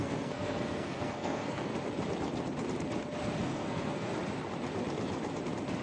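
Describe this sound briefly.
Jumbo corrugated-carton printer slotter die cutter running in production: a steady, loud mechanical clatter with a faint steady whine, as die-cut cardboard sheets pass through the rotary die roll.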